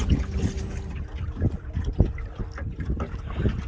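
Wind buffeting a phone microphone over choppy water lapping against a canoe, with irregular small knocks and splashes, a faint steady hum from the canoe's electric motor, and a brief gust right at the start.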